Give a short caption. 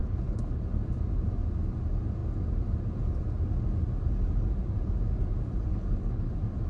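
Steady low rumble of road and engine noise inside a moving car's cabin.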